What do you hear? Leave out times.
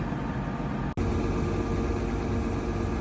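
Wirtgen W210 road milling machine's twin Cummins QSL9 diesel engines running at about 1000 rpm idle.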